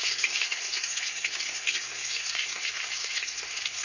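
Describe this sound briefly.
Sliced red onions frying in hot oil in an aluminium kadai.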